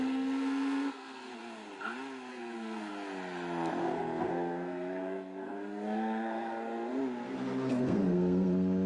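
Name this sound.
car engine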